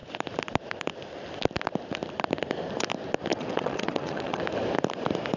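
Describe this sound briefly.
Heavy rain falling: a steady hiss of rain with many irregular sharp ticks of drops striking close by.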